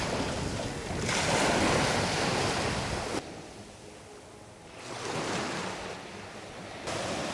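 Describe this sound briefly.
Small waves breaking and washing up on a sandy beach.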